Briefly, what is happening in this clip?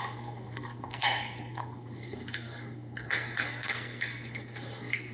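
Close-miked eating of seafood boil: scattered sharp wet smacks and clicks of biting and chewing.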